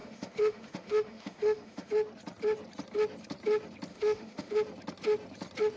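Old Fazil Industries 'black' slow-speed diesel engine running steadily: a slow, even beat about two times a second, each beat with a short pitched tone.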